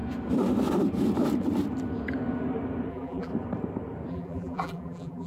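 A new lightweight lower control arm rubbing and scraping against the car's suspension as it is worked into its mount, loudest in the first two seconds, followed by quieter handling and a few light knocks.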